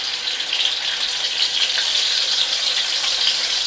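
Food frying in oil in a wok, a steady crackling sizzle.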